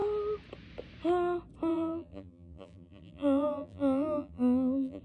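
A voice, likely a woman's, singing or humming: a long wavering note first, then a string of short held notes with pauses between them.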